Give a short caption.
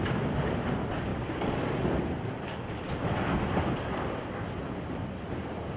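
Controlled demolition blast from the precision cutting charges on the collapsed bridge's steel truss.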